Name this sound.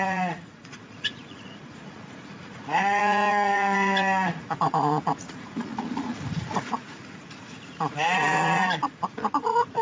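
chicken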